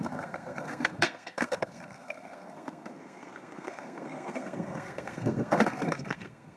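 Skateboard wheels rolling over rough, cracked concrete, a continuous gritty rolling noise that swells in the middle. It is broken by sharp clacks of the board hitting the ground, a couple about a second in and louder ones around five and a half seconds in and near the end.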